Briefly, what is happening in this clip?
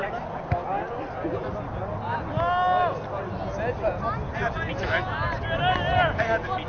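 Players and spectators shouting and calling across a Gaelic football pitch.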